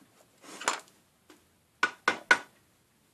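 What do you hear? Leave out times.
Metal clinks and knocks from a Shopsmith Mark V headstock as its quill is run out with the feed handle to jack out the drive sleeve.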